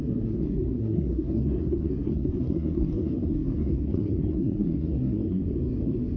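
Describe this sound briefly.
Boeing 737-800 taxiing, heard from inside the cabin: a steady low rumble from the CFM56 engines at taxi power and the airframe rolling along the taxiway.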